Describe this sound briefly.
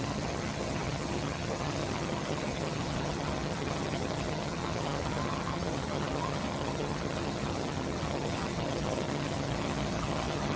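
Tomara Waterfall's many cascades pouring over mossy rock ledges: a steady, dense rush of falling water.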